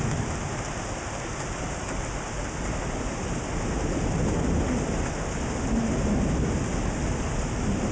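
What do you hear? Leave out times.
Steady rain falling.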